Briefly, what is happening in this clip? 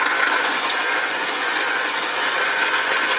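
Electric hand mixer running steadily, its wire beaters whisking thin liquid batter in a glass bowl.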